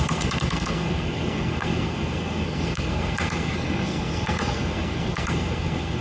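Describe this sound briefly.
Keys of a Rakk Lam-Ang Pro mechanical keyboard being pressed: a quick run of clicks.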